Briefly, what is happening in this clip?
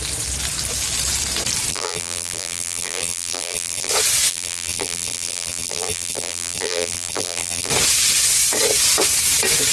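Chopped chilies sizzling in hot oil in a steel wok.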